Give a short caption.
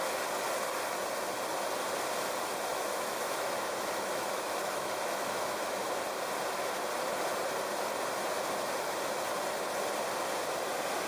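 A FlowRider sheet-wave machine's pumped water rushing steadily up its padded slope: one unbroken, loud rush of water.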